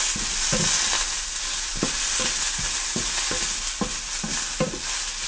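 Coconut pieces, coriander stems and ginger sizzling in a frying pan, with a steady hiss, while a wooden spatula stirs them in repeated short scraping strokes, two or three a second.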